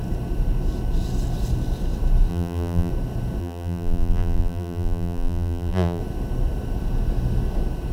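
A pencil drawn along a paper straight edge, scratching faintly on the paper about a second in, over a steady low rumble, with a single sharp tap about six seconds in.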